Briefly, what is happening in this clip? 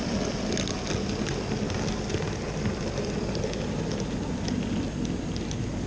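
N-scale model train running on the layout.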